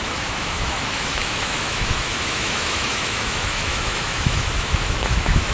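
Steady rain falling, a continuous even hiss, with uneven low rumbles of wind on the microphone that grow stronger near the end.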